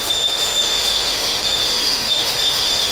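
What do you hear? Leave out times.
Hot oil sizzling and crackling steadily in a kadai as murukku dough is pressed into it and deep-fries.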